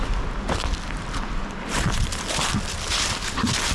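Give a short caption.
Footsteps walking over dry leaves, twigs, gravel and grass.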